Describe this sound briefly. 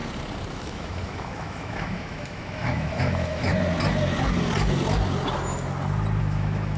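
Off-road 4x4s, among them a Mitsubishi Pajero and a Toyota Hilux pickup, driving slowly past one after another on a gravel track, their engines running low and steady.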